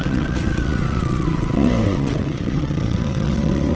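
Enduro dirt bike engines running and revving, their pitch rising and falling.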